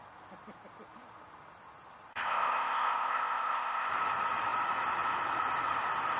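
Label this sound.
steam engine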